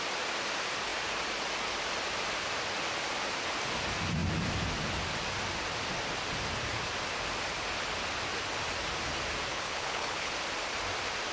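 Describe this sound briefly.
Steady heavy rain pouring onto the leaves of mango and papaya trees.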